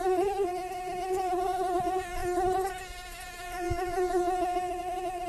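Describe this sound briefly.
Mosquito in flight: a steady, high-pitched wingbeat whine with many overtones, wavering slightly in pitch and loudness.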